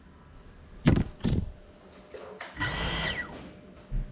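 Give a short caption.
Cinewhoop FPV drone crashing.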